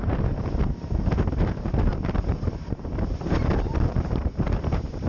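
Loud wind buffeting the microphone of a small open motorboat speeding through the water. Spray splashes up beside the hull in irregular gusts.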